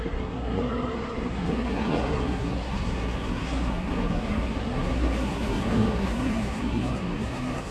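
Steady low rumble with a faint hum underneath, swelling and easing slightly a couple of times, like background machinery or distant traffic.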